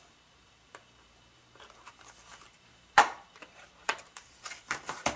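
Plastic clamshell tray from a new M.2 SSD's retail box being opened by hand: light rustling, then one sharp plastic snap about three seconds in, followed by several lighter plastic clicks as the tray is handled.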